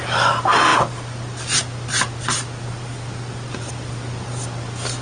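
An eraser and a hand rubbing on drawing paper: a louder scratchy rush about half a second in, then short scattered strokes, over a steady low hum.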